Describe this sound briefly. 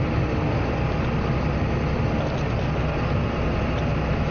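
John Deere 8100 tractor's six-cylinder diesel engine running steadily under way, heard from inside the cab: an even drone with a faint steady whine above it.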